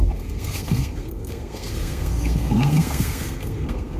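A man biting into and chewing a burger with his mouth closed, with two short hums through a full mouth, about a second in and near three seconds. Under it runs a low steady rumble inside the vehicle cab.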